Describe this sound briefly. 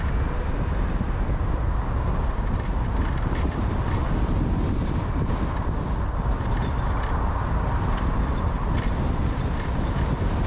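Steady road and engine noise of a car being driven, heard from inside the cabin, with a strong low rumble.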